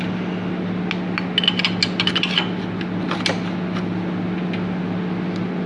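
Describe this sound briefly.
Light metallic clicks of a wrench on the brass fitting of a coolant temperature sensor as it is tightened into an LS3 cylinder head.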